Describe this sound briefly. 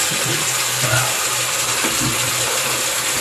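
Bathroom sink tap running steadily while the face is rinsed with water after a shave.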